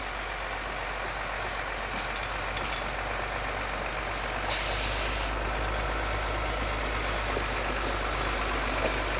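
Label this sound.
steam locomotive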